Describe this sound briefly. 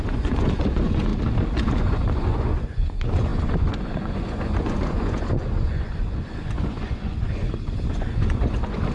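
Wind buffeting the camera microphone and tyres rolling over dirt on a fast mountain bike descent, with frequent clicks and rattles from the bike over bumps. The rush drops briefly a few times.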